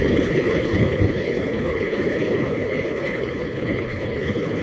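Sea surf washing and breaking against shoreline rocks, with wind buffeting the microphone.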